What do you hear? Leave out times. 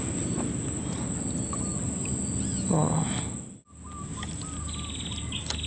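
Shoreline ambience dominated by a steady high-pitched insect trill.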